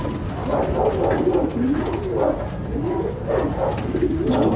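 Several racing pigeons cooing, their overlapping calls rising and falling.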